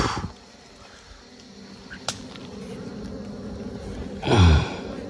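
A person's voice: a loud breathy burst right at the start, then about four and a half seconds in a short sigh or groan that falls in pitch. A single sharp click about two seconds in, over a faint steady hum.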